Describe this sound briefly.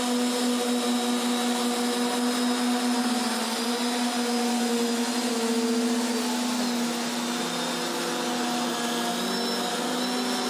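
Electric motors and propellers of a remote-control hovercraft running.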